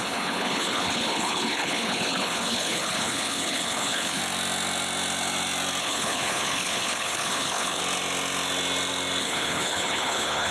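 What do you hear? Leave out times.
Small portable gasoline generator engine spun over with a cordless drill on its starter nut.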